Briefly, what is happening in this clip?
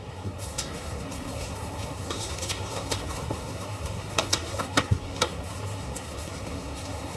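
A utensil stirring a flour-and-margarine roux in a pot.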